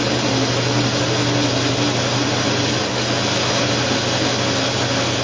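Benchtop drill press running with a single-flute milling bit, side-milling a wood block as the plywood cross-slide table is cranked along; a steady motor hum. The press is vibrating a lot under the side load, which it is built for axial, not radial, forces to carry.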